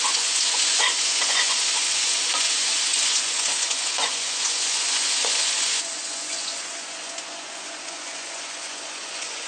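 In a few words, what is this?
frying onions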